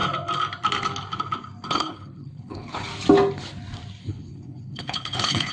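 Metal spoon stirring ice cubes in a glass of milk, clinking irregularly against the glass and the ice, with the liquid sloshing.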